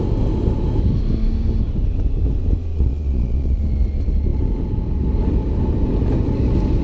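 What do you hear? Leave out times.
Adventure motorcycle engine running under way over a heavy low rumble.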